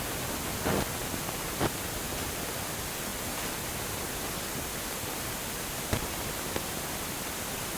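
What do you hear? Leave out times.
Steady, even hiss of a recording's noise floor.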